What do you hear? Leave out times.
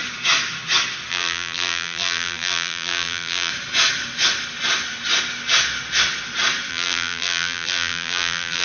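Steam exhaust chuffing from the sound decoder of a Märklin/Trix BR 96 Mallet model locomotive, played through its small onboard speaker as a run of hissy beats.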